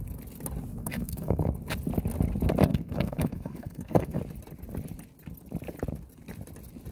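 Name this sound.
trail movement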